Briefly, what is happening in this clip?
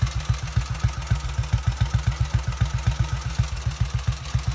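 1943 Norton 16H's 490 cc side-valve single-cylinder engine idling with an even, low thud.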